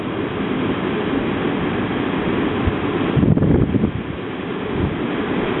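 Heavy rain and strong wind of a post-tropical storm, a steady rushing noise. Gusts surge about three seconds in and again near the end, buffeting the microphone.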